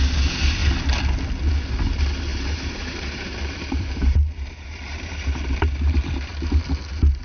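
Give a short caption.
Wind buffeting the camera microphone over the rushing hiss of a snowboard sliding across lake ice.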